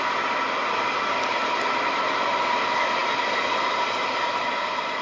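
Natural gas well flare burning off gas: a loud, steady rushing noise with a whistling tone running through it.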